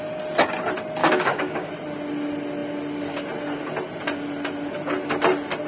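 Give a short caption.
JCB 3DX backhoe loader working, its diesel engine and hydraulics giving a steady humming whine.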